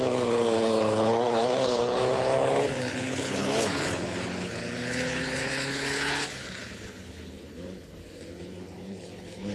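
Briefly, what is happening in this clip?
A VW-powered tubular off-road race buggy's engine revving hard under load. It comes in three long pulls with its pitch climbing and dropping through throttle and gear changes, easing off between them.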